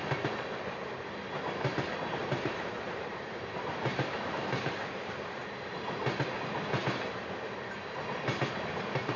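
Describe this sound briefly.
Freight train of flatcars loaded with wind turbine blades rolling past.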